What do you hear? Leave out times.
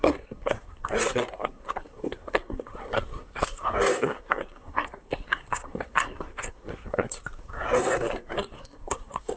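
Close-miked mouth sounds of a person eating saucy noodles and dumplings.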